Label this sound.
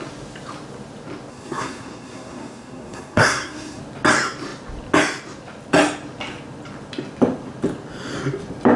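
cough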